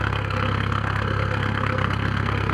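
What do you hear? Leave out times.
1997 Volkswagen Passat 1.9 TDI four-cylinder turbodiesel idling roughly, heard at the tailpipe.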